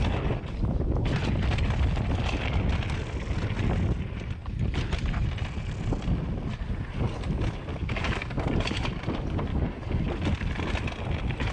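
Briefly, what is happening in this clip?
A mountain bike riding fast down rough dirt singletrack, heard from a chest-mounted camera. Wind buffets the microphone, and the tyres rumble over dirt and rocks while the bike clatters with frequent short knocks.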